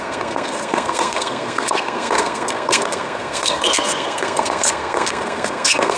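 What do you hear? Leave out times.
Tennis rally on a hard court: racket strikes and ball bounces.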